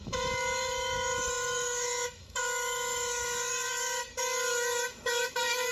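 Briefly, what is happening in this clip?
A loaded heavy vehicle's diesel engine labouring up a grade: a steady low drone that swells and fades.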